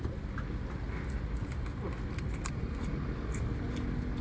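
Shell of a boiled crayfish cracking and crackling as it is pulled apart by hand, in scattered small clicks over a steady low rumble.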